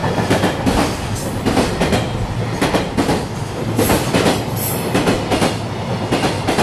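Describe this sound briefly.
A freight container train, an electric locomotive pulling a long string of container wagons, passing at speed.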